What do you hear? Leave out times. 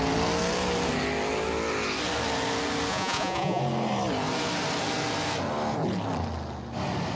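Two nitrous-fed drag cars, one a big-block Chevy-powered 1989 Pontiac Firebird, running a street drag race at full throttle.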